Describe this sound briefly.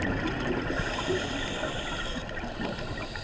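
Scuba breathing through a regulator underwater.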